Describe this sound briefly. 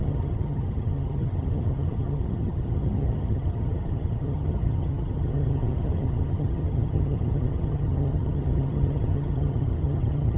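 Steady low rumble of a car being driven at road speed, heard from inside the cabin: engine and tyre noise with no sudden events.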